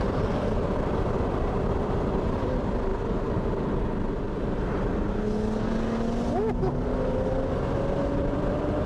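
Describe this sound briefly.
Inside the cabin, a stage 2 BMW 135i's turbocharged inline-six with a modified exhaust pulls under acceleration, its pitch climbing in several separate pulls.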